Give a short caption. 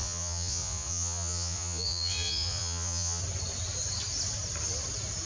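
Steady high-pitched insect drone in woodland.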